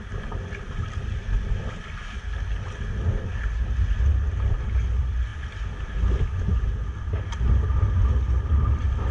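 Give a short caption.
Strong wind buffeting the microphone of a camera on a sea kayak, a steady low rumble, with faint sea-water sounds around the kayak.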